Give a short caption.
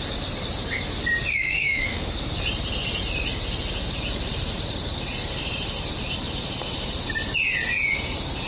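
Insects trilling steadily in a faint, high-pitched chorus.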